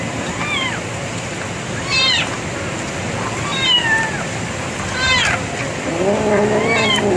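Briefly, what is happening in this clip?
A kitten meows over and over, about five high cries that each fall in pitch, crying to be noticed while the other cats are busy eating.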